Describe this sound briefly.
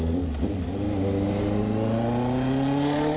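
Honda CB650R's inline-four engine under way on the road.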